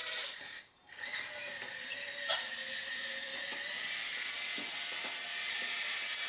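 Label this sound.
RC bulldozer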